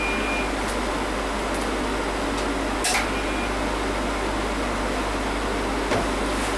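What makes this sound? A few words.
relay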